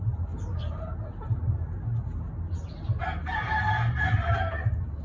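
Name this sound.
rooster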